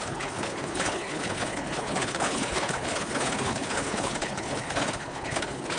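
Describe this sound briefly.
Noise inside a moving vehicle's cabin on a gravel road: tyres running over gravel and the engine under way, with steady rattling and clatter.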